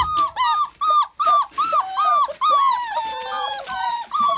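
Young lurcher pups (deerhound/greyhound x whippet) whining: a quick string of short, high-pitched whines, about three a second.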